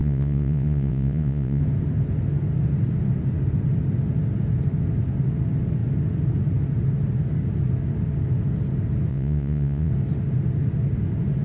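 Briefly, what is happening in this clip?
Airliner cabin noise: a steady, even rumble of the engines and airflow, with a faint steady hum above it.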